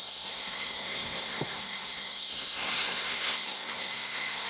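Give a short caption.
Plastic bags rustling and crinkling as two kittens play on them over a steady hiss.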